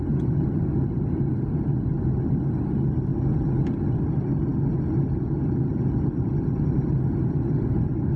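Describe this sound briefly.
Steady low drone of a jet airliner's engines and rushing air heard inside the passenger cabin on the approach to landing, with a constant hum underneath and no changes.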